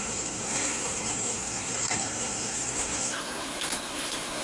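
Thick prawn gravy simmering in a steel kadai on a gas burner: a steady low hiss with a few light clicks about two and four seconds in.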